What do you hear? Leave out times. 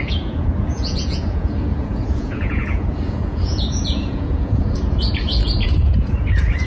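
Wild songbirds chirping and singing, many short calls and trills overlapping throughout.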